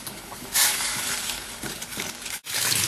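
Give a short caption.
Kitchen tap running, water gushing into a stainless-steel bowl of leafy greens being rinsed in a steel sink. The sound is broken by several abrupt cuts.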